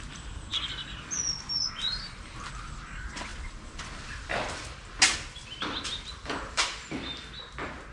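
Small birds chirping a few times, then footsteps of a walker from about three seconds in, about two steps a second, onto the stone floor of a cloister passage, over a steady low rumble.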